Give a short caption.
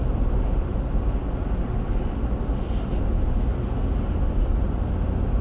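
Steady low rumble of a vehicle driving at road speed: tyre and engine noise with no clear changes.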